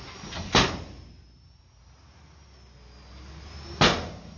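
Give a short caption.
Hyundai dump truck's diesel engine running and revving hard as the hydraulic hoist tips the bed and the soil load slides out.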